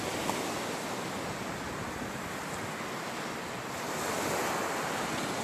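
Breaking surf washing on a sandy beach, mixed with wind buffeting the microphone. The sound is steady and swells slightly about four seconds in.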